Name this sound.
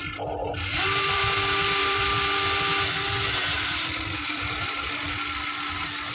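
RC excavator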